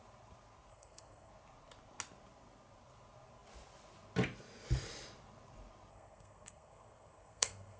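Plastic K'nex rods and connectors being handled and snapped together: a few faint, scattered clicks with near silence between, the sharpest one near the end.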